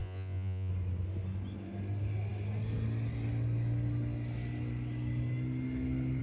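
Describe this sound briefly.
A boat's outboard motor running.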